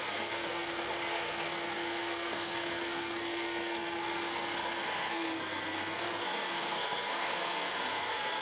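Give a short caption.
Terex backhoe loader's diesel engine running steadily, with a steady whine over it while the loader arms raise and tip the bucket.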